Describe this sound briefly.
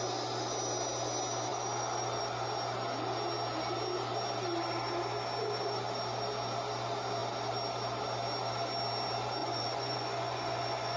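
Electric air pump blowing steadily into a large inflatable pool as it fills, with a constant hum and whine.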